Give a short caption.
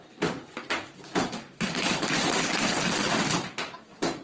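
A group of young children tap dancing in tap shoes on a wooden floor.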